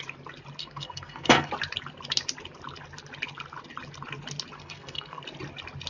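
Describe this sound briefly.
Fish kulambu (tamarind curry) bubbling at the boil in a stainless steel pot over a steady low hum, with several sharp metallic clinks of a spoon against the pot.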